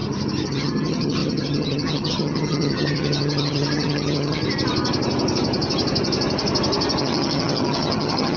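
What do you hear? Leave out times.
Dense chorus of small calling frogs and insects.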